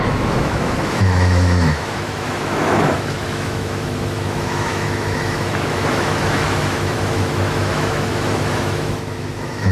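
A man snoring in his sleep: two loud, low snores about eight seconds apart, one about a second in and one near the end.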